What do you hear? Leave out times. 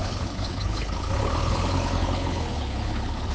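Heavy diesel machinery running, a backhoe loader and tractors, the engine note rising and easing with load.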